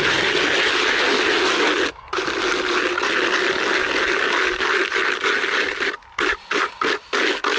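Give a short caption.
A hand tool scraping and rubbing render across a wall in continuous back-and-forth strokes.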